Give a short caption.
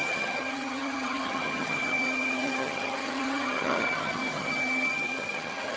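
Royal commercial upright vacuum running on carpet: a steady motor hum and whine.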